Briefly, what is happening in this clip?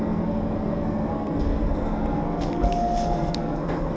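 Passenger elevator car travelling between floors: a steady mechanical hum, with a few light clicks and knocks.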